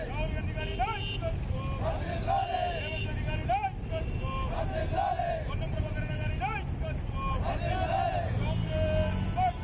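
A group of men shouting protest slogans together in repeated short calls, over a steady rumble of road traffic.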